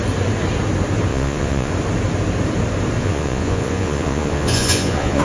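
Steady café room noise: a low hum under an even hiss, with a short burst of sharper hiss about five seconds in.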